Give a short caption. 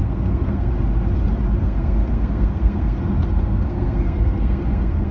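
Steady low rumble inside the cabin of a Boeing 737-900ER taxiing, its CFM56-7B engines running.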